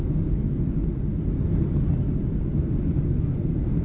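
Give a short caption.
Cabin noise of a Boeing 737-700 rolling out on the runway after touchdown: a steady low rumble from the wheels and CFM56 engines.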